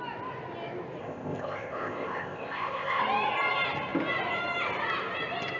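Children's high voices shouting and calling across a large indoor football hall, growing louder about halfway through as a goal goes in.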